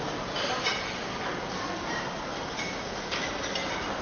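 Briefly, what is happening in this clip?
Busy dining-hall hubbub: many voices chattering at once, with scattered clinks of dishes and cutlery.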